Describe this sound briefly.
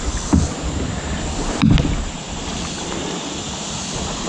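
Plastic sit-on-top kayak being paddled on a flowing river.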